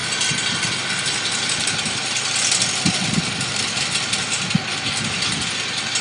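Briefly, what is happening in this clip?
Wind gusting over the microphone.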